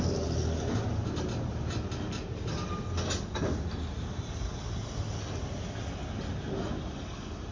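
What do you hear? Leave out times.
Freight cars rolling slowly along the track and coming to a stop, with several metallic clanks and squeaks from the cars.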